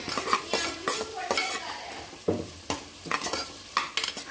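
Steel perforated ladle stirring and scraping chopped onions and tomatoes through hot oil in a pressure cooker, the oil sizzling steadily under irregular metal-on-metal scrapes, about two or three a second.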